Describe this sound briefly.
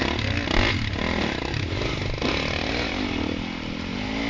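Dirt bike engine heard from on board, revving up and down constantly with the throttle on a tight, bumpy enduro trail.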